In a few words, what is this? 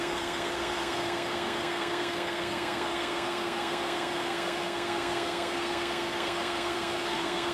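milling machine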